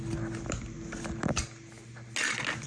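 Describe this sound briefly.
Hard plastic toy dentist-set pieces being handled on a wooden tabletop: scattered sharp clicks, taps and crinkly scrapes as the parts are picked up, set down and a snap-lid plastic retainer case is pressed and opened. A low steady hum runs underneath.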